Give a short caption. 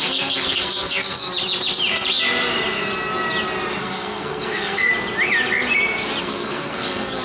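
Many honeybees buzzing at a hive entrance: a steady low hum of wings as they land, crowd the entrance and take off.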